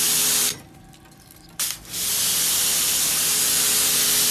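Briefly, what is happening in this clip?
Kranzle K1322TS pressure washer spraying water from its wand nozzle onto concrete: a loud, steady hiss.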